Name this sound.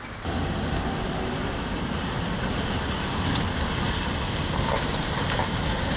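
car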